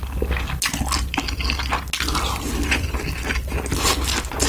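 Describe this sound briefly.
Close-miked chewing of spicy stir-fried pork and rice: wet, crackly mouth sounds and bites, over a steady low hum.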